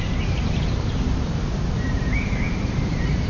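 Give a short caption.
Outdoor ambience: a steady low rumble with short, scattered bird chirps and calls throughout.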